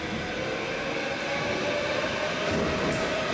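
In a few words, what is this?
subway train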